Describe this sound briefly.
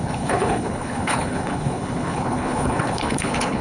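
Hands handling a plastic toy figure and its packaging: scattered small clicks and taps with a few crinkles over a steady low hiss.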